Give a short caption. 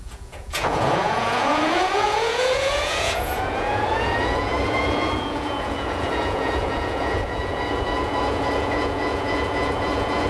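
Diesel freight locomotives running close by in a slow-moving train, with a steady low rumble.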